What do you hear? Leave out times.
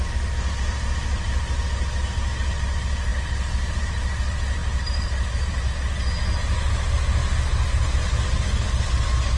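Diesel locomotive engine running with a deep, pulsing rumble as it slowly hauls a freight train past.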